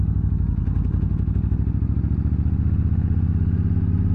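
Yamaha V-Star 1300's V-twin engine pulling the motorcycle up to speed after a turn, its pitch rising steadily over the second half.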